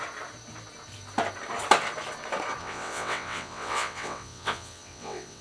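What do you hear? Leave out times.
Toddler's corn popper push toy being rolled along, its plastic balls popping and clattering against the clear dome in irregular bursts, with several sharper plastic knocks.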